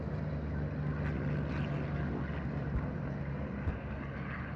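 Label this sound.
propeller aircraft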